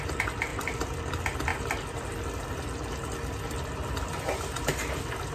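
Mutton chops and curry spices cooking in a stainless saucepan, a low steady sizzle and simmer, with a few faint light ticks in the first two seconds and a faint steady hum underneath.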